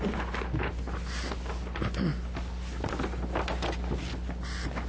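Soft rustling and a few sharp clicks over a steady low hum in a small room: handling noise from people at a meeting table.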